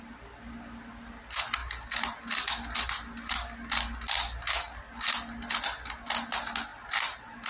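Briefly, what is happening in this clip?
Plastic clicking and clacking of a QiYi & MoFangGe Master Pyraminx as its layers are turned quickly by hand.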